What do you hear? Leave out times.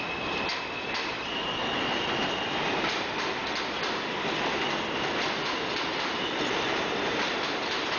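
R160A subway train running past on elevated track.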